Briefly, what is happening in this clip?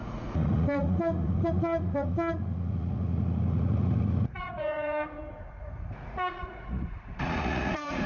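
Train horns sounding in a string of short blasts, about eight in all, from several trains.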